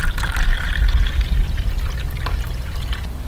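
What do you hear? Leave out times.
Cal-Tide liquid fertilizer poured from its jug into a plastic measuring cup partly filled with water.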